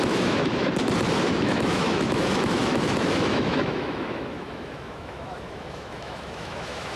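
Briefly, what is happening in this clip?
Daytime fireworks set off along the outfield.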